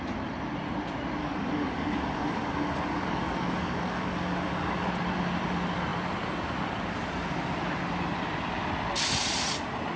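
Class 158 diesel multiple unit running at the platform with a steady low engine hum, then a short loud hiss of compressed air from its air brakes about eight and a half seconds in.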